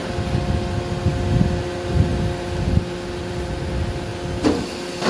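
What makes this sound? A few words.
garbage truck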